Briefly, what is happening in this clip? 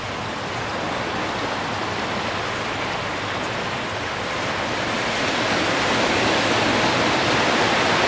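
Ocean surf breaking and washing up a sandy beach, a steady rushing that swells and eases.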